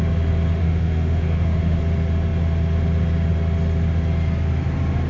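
New Holland tractor engine running steadily under load while pulling a reversible plough, heard from inside the cab as an even, low drone.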